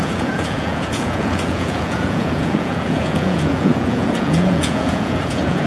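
Steady low drone of motor boat engines as a cabin motor yacht cruises past close by and a jet ski runs alongside, rising a little about three and a half to four and a half seconds in.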